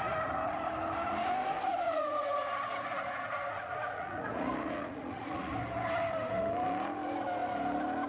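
Ford Mustang drifting, its rear tyres squealing in a long, wavering scream as they spin and smoke, with the engine revving up and down beneath it.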